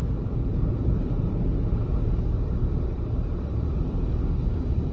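Car cabin noise while driving: a steady low rumble of the engine and the tyres on a wet road.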